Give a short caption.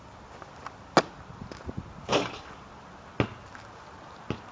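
A basketball after a shot.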